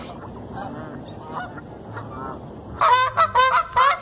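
Canada geese honking: a few faint calls, then about three seconds in a sudden loud run of rapid, repeated honks, about four a second, from a goose close by.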